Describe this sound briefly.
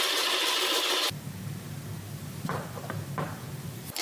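Hand file rasping on a steel bolt in quick back-and-forth strokes, in several bursts.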